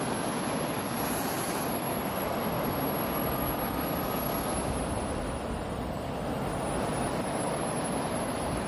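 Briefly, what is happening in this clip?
Three small jet engines on a go-kart running hard: a loud, steady roar with several high turbine whines.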